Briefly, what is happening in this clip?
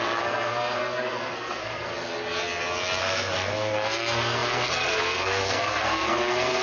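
MotoGP racing motorcycles' engines revving hard as they accelerate through the gears, the pitch climbing and dropping back with each upshift, over and over.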